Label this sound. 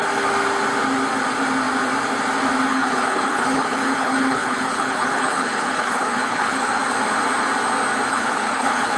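suction vacuum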